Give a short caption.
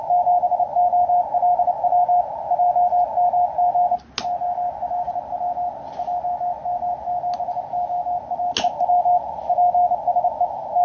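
Morse code (CW) signal on the 40 m band received through an Elecraft KX2 transceiver: a keyed tone in dots and dashes over narrow-filtered band hiss.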